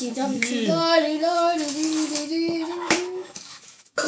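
A young child's voice holding long, drawn-out sung notes that waver a little in pitch, trailing off near the end.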